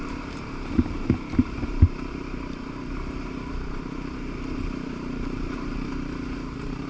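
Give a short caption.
Dirt bike engine running steadily at low trail speed.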